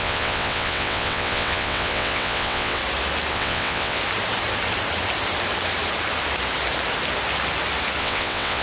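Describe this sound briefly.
Steady rain falling, with a dense spray of small drop splashes on a wet surface.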